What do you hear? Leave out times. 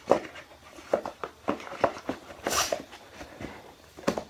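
Handling noise from a phone with its lens and microphone covered: irregular rubbing, scraping and bumps against the microphone.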